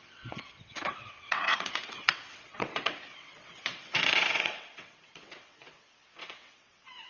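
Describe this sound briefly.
Front door being opened and closed: handle, latch and lock clicks and knocks, with a short burst of noise.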